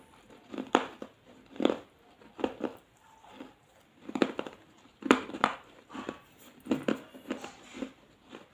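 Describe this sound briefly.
Close-up crunching of a baked clay pot shard between the teeth.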